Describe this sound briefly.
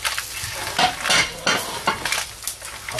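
Parchment paper crinkling and rustling under hands as fingers pinch and fold the rim of a dough-topped pie in a lined baking pan.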